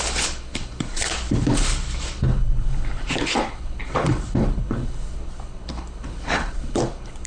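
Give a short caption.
Plastic shrink wrap torn off a sealed trading-card box and crinkled, with several sharp taps of the box being handled.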